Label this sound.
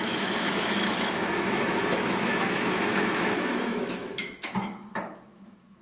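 wood lathe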